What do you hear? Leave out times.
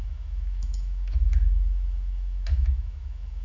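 Computer keyboard keys and mouse buttons clicking in irregular, scattered presses, over a low rumble.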